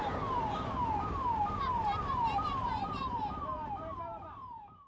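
A siren sounding in quick falling sweeps, about two a second, over the low rumble of a passenger train's coaches passing. Both fade away and cut off suddenly just before the end.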